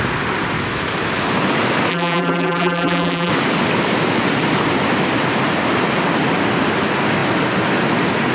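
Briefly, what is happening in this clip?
Whitewater rapids of a rocky river rushing over boulders and small cascades in a steady, even wash of noise.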